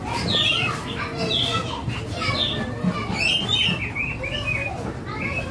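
Caged songbirds chirping: short falling notes about once a second, with a quicker run of notes about two and a half seconds in, over a low steady background rumble.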